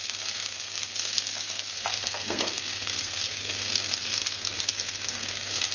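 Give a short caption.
Cubes of atsuage (thick deep-fried tofu) sizzling steadily in oil in a non-stick frying pan, with scattered taps and scrapes of a spatula as they are turned.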